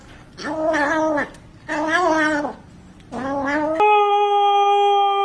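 Kitten giving four short, whining calls over its food bowl, each under a second, rising and falling in pitch. About three and a half seconds in, a husky takes over with one long, steady howl.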